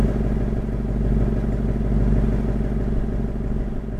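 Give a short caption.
2024 Ford Mustang Dark Horse 5.0-litre V8 heard at its quad exhaust tips.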